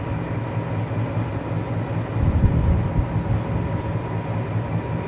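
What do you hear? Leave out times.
Class 14 diesel-hydraulic locomotive D9516's Paxman Ventura diesel engine running steadily at idle, with a steady high whistle over the engine note.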